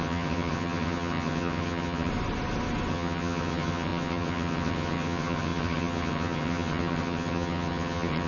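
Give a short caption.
Steady heavy engine drone of the tractor powering a grain cart's unloading auger while wheat pours into a semi grain trailer, even and unbroken throughout.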